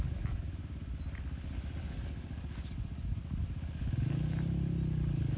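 Toyota 4Runner's engine running low and steady as it crawls up a rocky trail. The note grows louder and fuller about three and a half seconds in, with a few light clicks.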